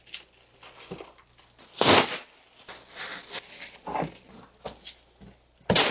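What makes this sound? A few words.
plastic bag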